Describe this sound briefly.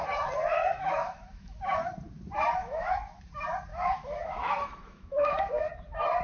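Rabbit hounds giving tongue on a rabbit's trail.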